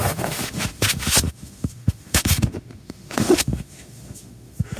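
Handling noise from a phone held against the microphone while its holder walks: irregular rubbing and knocking, with a few louder thumps about a second in and again around two and a half and three and a half seconds in.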